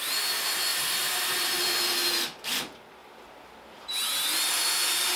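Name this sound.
cordless drill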